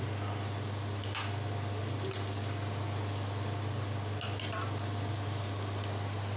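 Light clinks of a utensil against dishes and a pan, a few times, two of them close together near the middle, over a steady low hum.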